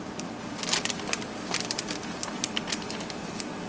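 Light, irregular clicks and crinkles of small plastic butt connectors being handled and picked from a bag, over a steady low hum.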